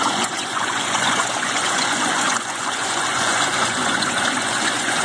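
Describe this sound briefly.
Steady rushing and trickling of water over the stone waterfalls and shallow rocky stream of a backyard pond.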